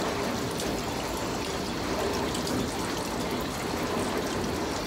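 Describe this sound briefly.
Water running steadily from a sink tap.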